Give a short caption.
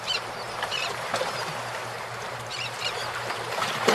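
Sea waves breaking on a sandy beach, with scattered short high chirps over the surf.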